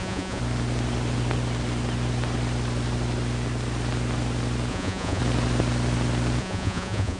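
Steady electrical hum with a constant hiss, with a few faint clicks over it.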